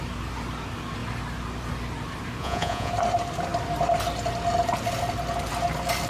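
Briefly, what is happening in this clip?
Wire whisk stirring melted butter and water in a stainless steel bowl, clinking and scraping against the metal in several bursts. There are a couple of sharp knocks later on.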